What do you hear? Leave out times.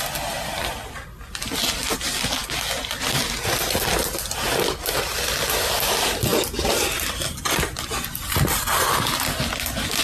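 Diamond painting canvas being rolled and unrolled by hand, crinkling with irregular soft crackles.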